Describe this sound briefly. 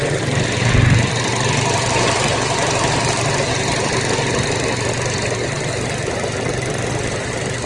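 15 hp Hidea outboard motor running steadily, a low even drone, with the boat under way.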